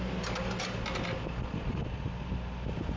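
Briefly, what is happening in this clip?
John Deere 27D compact excavator's diesel engine running steadily while the hydraulics work the boom, arm and bucket, with repeated sharp clanks and knocks from the working gear.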